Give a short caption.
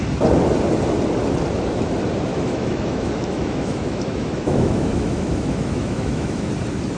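Steady heavy rain with rolling thunder.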